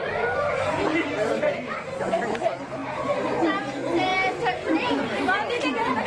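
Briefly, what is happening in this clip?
A group of children and adults chattering and laughing over one another, many voices overlapping with no single speaker.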